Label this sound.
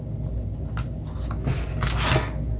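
plastic packaging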